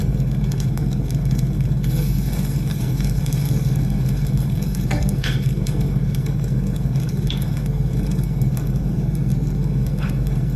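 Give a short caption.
Appam batter sizzling gently in a greased appam pan over a steady low hum, with a few light clicks of a spoon against the pan and batter bowl as the cups are filled.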